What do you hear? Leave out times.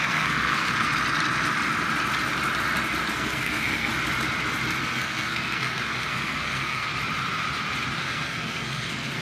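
OO gauge model trains running on the layout.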